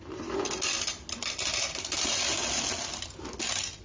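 Small white decorative pebbles poured from a paper bag into a glass aquarium, clattering against the glass and onto each other. The clatter starts about a second in and runs on steadily, stopping just before the end.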